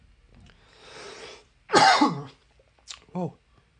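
A man coughing after something went down the wrong pipe: a long breathy sound about a second in, then one loud cough about two seconds in.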